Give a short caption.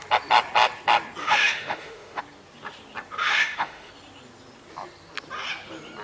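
Flock of flamingos honking, with goose-like calls.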